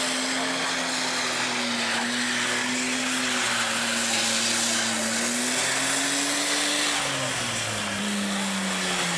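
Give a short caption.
BMW E30 3 Series doing a burnout: its engine held at high revs while the rear tyres spin and screech on the tarmac.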